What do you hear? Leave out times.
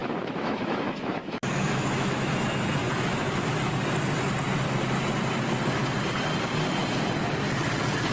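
Class 37 diesel locomotive's English Electric V12 engine working hard under power, heard close up from the coach behind it, with its turbocharger whistling.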